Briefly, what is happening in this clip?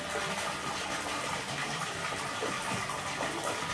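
Water pouring in a steady stream into a partly filled inflatable pool, a continuous rushing splash while the pool fills.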